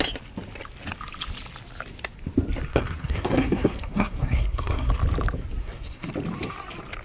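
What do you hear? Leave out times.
Tea poured from a ceramic teapot into small glass tea cups, one glass after another.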